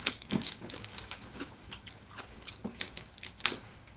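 Dungeness crab shell cracking and crackling as pieces are broken and the meat is picked out by hand, with chewing close to the microphone. The clicks and crunches are irregular and sharp.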